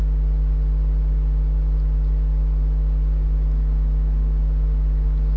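Steady electrical mains hum: a low buzz with a stack of evenly spaced overtones, unchanging throughout.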